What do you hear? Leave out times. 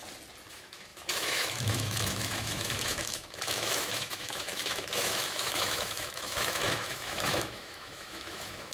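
Plastic packaging bag crinkling and rustling as a latex garment is pulled out of it and unfolded.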